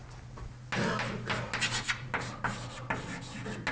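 Handwriting on a board: a quick run of short, scratchy strokes beginning about a second in, over a steady low hum.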